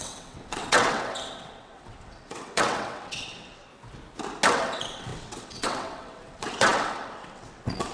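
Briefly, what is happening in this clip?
Squash ball struck by rackets and smacking off the front wall and glass side walls through a long rally.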